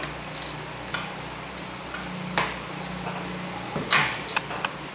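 A handful of light clicks and taps from the hard plastic housing parts and circuit board of a Yamaha Nouvo SX motorcycle instrument cluster being handled and fitted together, over a low steady hum.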